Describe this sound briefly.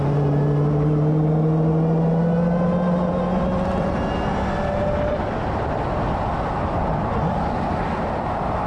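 A car's engine pulling hard around a race track under heavy wind and road noise.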